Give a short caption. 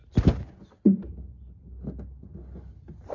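A plastic wiring-harness connector is handled and pushed into the door-closer motor's socket inside a car door: a series of separate knocks and clicks.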